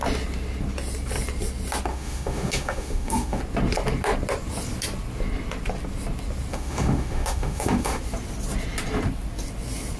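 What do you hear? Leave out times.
Silicone spatula scraping and tapping against stainless steel mixing bowls as vanilla cream mixture is stirred and whipped cream is scraped from one bowl into another.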